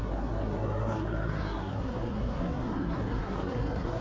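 Honda scooter engine pulling away from a stop under load, pushing a second scooter that has run out of gas; its pitch rises over the first two seconds, then holds steady, over low wind and road rumble.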